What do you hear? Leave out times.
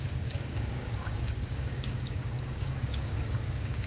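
Glutinous rice honey hotteok sizzling in shallow oil on a flat griddle.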